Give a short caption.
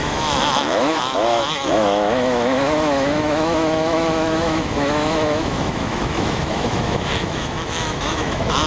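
KTM 250 SX two-stroke motocross engine revving hard through the gears, its pitch climbing and falling again and again as the rider accelerates, shifts and backs off around the track. A steady rush of wind and track noise sits under it.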